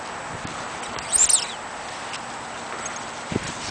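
Steady outdoor background noise, with a short high chirp about one and a half seconds in and two dull thumps near the end.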